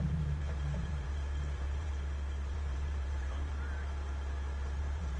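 Heavy truck engine idling, a steady low drone.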